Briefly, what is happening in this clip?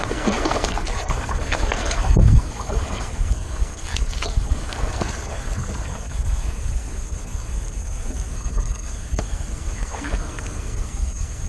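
Kayak paddling: paddle blades dipping and splashing and water washing along the hull.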